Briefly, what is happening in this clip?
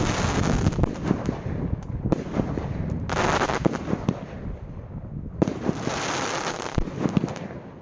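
A Detonator 37-shot 1.3G firework cake firing a barrage.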